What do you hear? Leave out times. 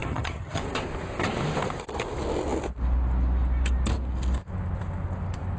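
Skateboard wheels rolling.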